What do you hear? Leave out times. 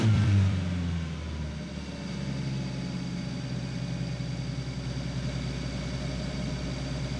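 1983 Datsun Sentra wagon's carburetted four-cylinder engine idling while still cold from a cold start.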